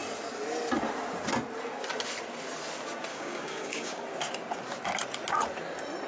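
Scattered light clicks and knocks, bunched together about four and a half seconds in, as an interior door's handle and latch are worked and the door swings open, over a steady low hiss.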